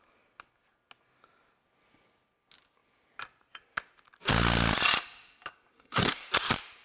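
Cordless power tool run on the injector clamp nuts: one short burst about halfway through, then two briefer bursts near the end. Before that come light metallic clicks of the socket being fitted to the nut.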